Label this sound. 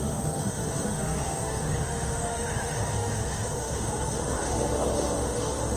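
insects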